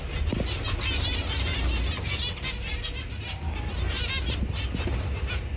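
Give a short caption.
A flock of zebra finches calling: many short calls, one after another and overlapping.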